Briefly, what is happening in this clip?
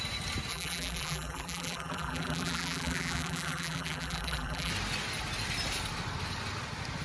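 Street traffic: motor vehicles such as motorcycles and cars running and passing.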